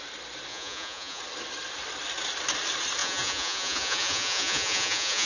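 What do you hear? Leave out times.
Märklin HO-scale model trains running on their track: a steady mechanical whirr of the locomotive motor and gears with wheel and track noise.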